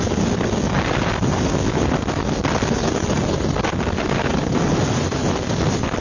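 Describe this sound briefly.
Wind buffeting the microphone: a loud, steady, unbroken rush with strong rumble.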